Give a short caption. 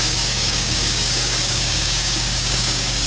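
Sliced mushrooms sizzling in oil in a nonstick frying pan.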